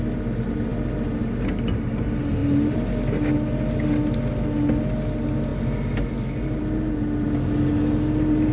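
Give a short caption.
Bobcat E35 mini excavator's diesel engine running steadily as the machine works dirt.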